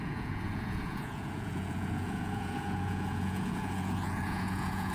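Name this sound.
combine harvester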